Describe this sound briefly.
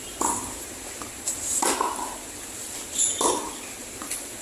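Tennis racquets hitting a ball back and forth in a long rally on a hard court.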